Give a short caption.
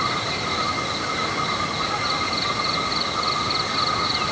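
Forest insects trilling steadily in a constant chorus, with one high-pitched band and one lower band.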